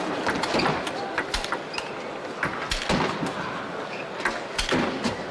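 Table tennis rally: the celluloid ball clicking off the bats and the table in single sharp knocks, irregularly spaced about half a second to a second and a half apart, over the steady background noise of a large hall.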